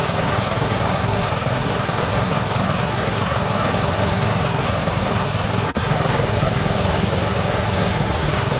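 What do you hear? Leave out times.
Kohler 19-horsepower, 597 cc lawn mower engine on its first start after an engine swap.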